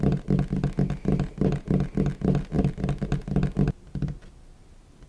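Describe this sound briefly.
A fast, dense clatter of short taps over a steady low hum.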